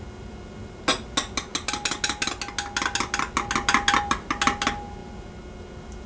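Metal teaspoon clinking against the inside of a double-walled glass cup as coffee is stirred, a quick run of about six clinks a second with a faint ringing tone from the glass. It starts about a second in and stops about five seconds in.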